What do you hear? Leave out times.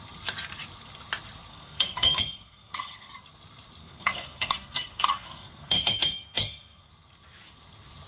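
Metal kitchen utensils clinking and scraping in short clusters, a fork against a metal bowl and pots, over a steady hiss of food cooking in a pot on the stove.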